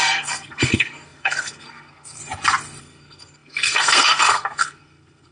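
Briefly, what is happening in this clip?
A paperback guidebook and its cardboard deck box being handled: irregular bursts of paper and card rustling as pages are turned, with small clicks and light knocks in between.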